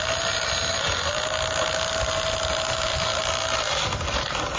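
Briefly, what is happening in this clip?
Electric motors and plastic gearboxes of a Huina RC excavator whirring as it drags a chain of RC dump trucks over gravel. The whine comes in three throttle bursts that start and stop sharply.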